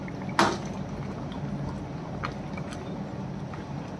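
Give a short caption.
Long-handled metal spoon scraping and knocking against a metal karahi wok while the thick mutton gravy is stirred and simmers on a gas burner.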